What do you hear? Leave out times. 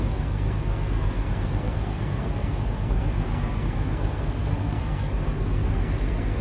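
Passenger ship underway: a steady low hum from its engines, under an even rushing noise of wind and water.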